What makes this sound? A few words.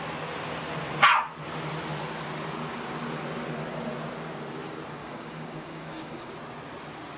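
dog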